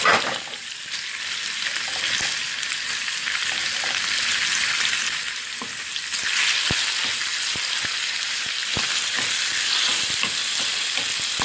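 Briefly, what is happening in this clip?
Diced raw chicken breast sizzling in hot cooking oil in a frying pan, with a steady hiss.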